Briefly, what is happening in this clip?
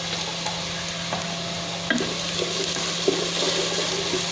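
Chopped garlic, ginger and onion sizzling in hot oil in a stainless steel pot, with a spatula stirring them and knocking and scraping against the pot now and then. A steady low hum runs underneath.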